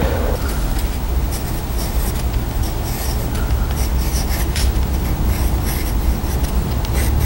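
Pencil drawing on a large sheet of paper: a run of light, quick scratching strokes that starts about one and a half seconds in, over a low steady room hum.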